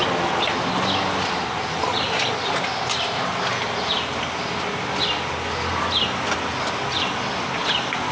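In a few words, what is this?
bird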